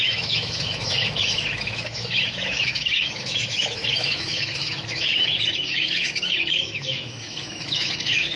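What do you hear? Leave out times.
A flock of budgerigars chattering and chirping without pause, many overlapping calls at once.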